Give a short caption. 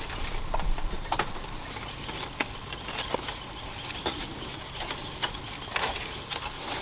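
A steady high-pitched insect drone, with scattered knocks and snaps of wood being worked by hand.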